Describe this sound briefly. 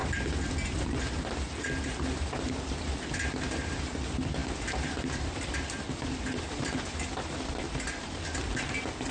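Rain dripping and pattering close by in irregular taps, many drops with a small ringing ping.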